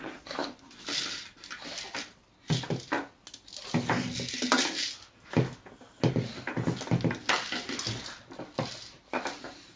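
A plastic treat ball being pushed along by a pug's nose, knocking and clattering irregularly against wooden cabinet doors and a tiled floor.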